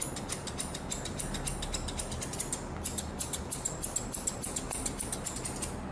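Steel grooming scissors snipping a Yorkshire terrier's fringe: a rapid run of sharp, light snips, about six a second, with a short break about three seconds in, stopping near the end.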